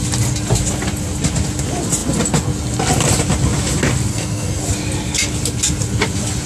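Railway station ambience: a steady low rumble and faint hum, with scattered sharp clicks and knocks.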